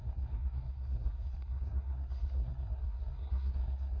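Steady low rumble of an approaching passenger train hauled by a WDP-4D diesel locomotive. A bird chirps faintly about three seconds in.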